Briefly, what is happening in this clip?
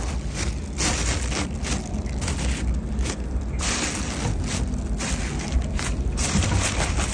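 Plastic bags crinkling and rustling as a hand grips and turns bagged 5-inch firework display shells.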